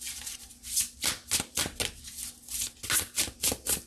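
Oracle cards being shuffled by hand: a run of irregular soft, crisp riffling strokes, loudest about three seconds in.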